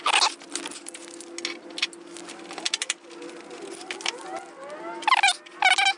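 Adhesive tape being pulled off its roll in short, squeaky pulls: two at the start, a quieter stretch in the middle, then more in quick succession from about five and a half seconds in. A steady low hum runs underneath.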